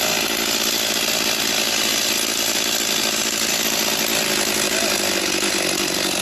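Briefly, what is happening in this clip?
Gas chainsaw ripping a log lengthwise along the grain.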